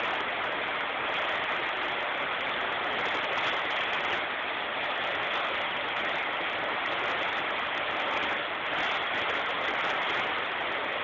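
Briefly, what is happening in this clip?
Heavy rain pouring down: a loud, steady rushing hiss of a downpour.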